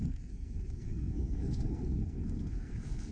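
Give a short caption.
Mountain bike descending a rough downhill trail: wind rushing over the microphone, with the rattle and knocks of the bike's tyres and frame over rocks and roots.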